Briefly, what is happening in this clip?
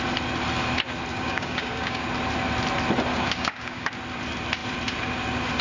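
Burning wood of a fully involved house fire crackling, with sharp snaps and pops scattered throughout. Under it runs the steady drone of a fire engine's motor working its pump.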